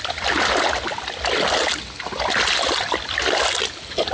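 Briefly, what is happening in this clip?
Legs wading slowly through shallow water, each step splashing and sloshing in an uneven rhythm.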